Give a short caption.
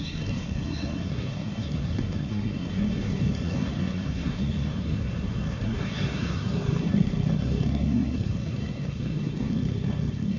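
Street traffic.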